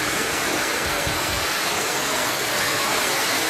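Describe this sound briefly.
Floodwater rushing and pouring down a staircase.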